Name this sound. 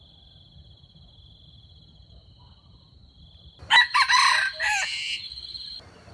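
rooster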